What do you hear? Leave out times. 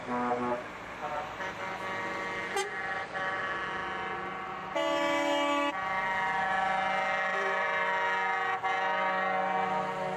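Convoy lorries sounding their air horns as they pass.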